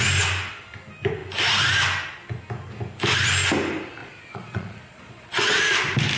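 Cordless drill-driver backing screws out of the plastic end plate of a small generator housing, running in four short whirring bursts, each rising and then falling in pitch, with a couple of knocks during the last and longest burst.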